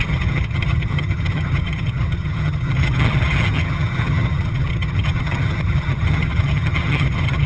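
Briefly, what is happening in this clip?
Loud, steady rush of freefall wind buffeting a body-mounted camera's microphone.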